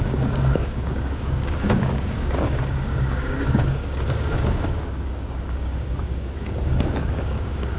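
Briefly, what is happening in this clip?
Jeep crawling slowly over a rocky trail: a steady low engine rumble, with scattered knocks and crunches as the tyres roll over rock.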